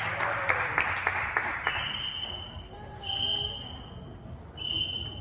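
Audience applause, with dense clapping that dies away over the first two seconds. Then come three short, high whistle tones about a second and a half apart.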